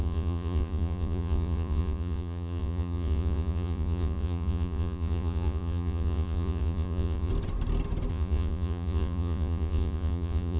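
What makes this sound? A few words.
car engine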